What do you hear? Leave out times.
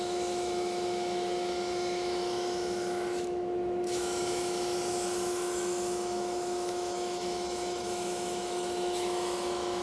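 Single-ended drum sander running with a steady hum while hardwood veneer is fed through and sanded, a loud hiss over the hum.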